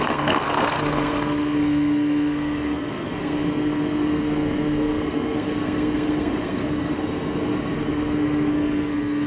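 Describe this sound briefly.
Onboard sound of a radio-controlled model Yak-55's electric motor and propeller, a steady whine with high tones over rushing air.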